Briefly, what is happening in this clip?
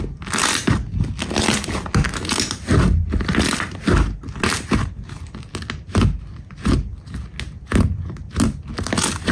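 Slime being squeezed and pressed by hand.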